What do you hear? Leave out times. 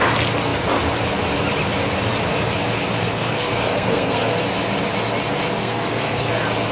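Insects chirping steadily, a high, rapidly pulsing trill.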